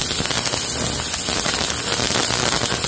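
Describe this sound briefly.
Ultrasonic parts cleaner running: a steady hiss with a low hum underneath.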